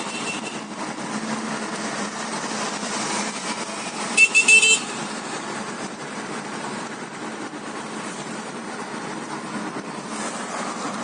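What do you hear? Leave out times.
Steady road and engine noise heard from inside a moving car.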